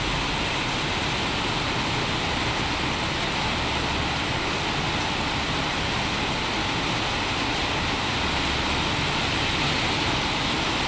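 Light rain falling steadily on wet pavement and puddles, an even hiss.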